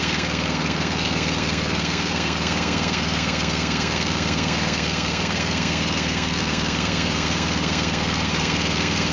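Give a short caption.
Portable sawmill's engine running steadily as its saw blade cuts along a squared log.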